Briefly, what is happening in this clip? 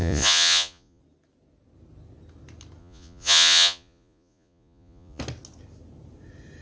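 Small power screwdriver backing out the screws of a STIHL MS180C chainsaw carburetor.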